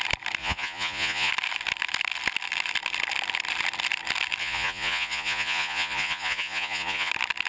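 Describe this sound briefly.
Kawasaki KFX700 ATV riding steadily at speed on a wet paved road: a dense rush of wind and wet-tyre hiss over its V-twin engine running.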